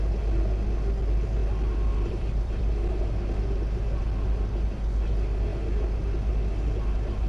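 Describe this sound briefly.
Semi truck's diesel engine and tyres droning steadily inside the cab at highway cruising speed: a loud, even low rumble with engine tones layered over it.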